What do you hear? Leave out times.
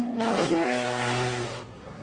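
Alfa Romeo GTV historic rally car's engine pulling hard under acceleration.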